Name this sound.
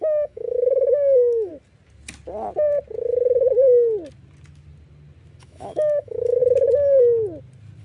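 dove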